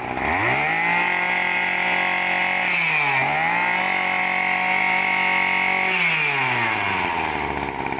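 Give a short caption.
Small two-stroke brush cutter engine, the Maruyama 23cc, started and run up.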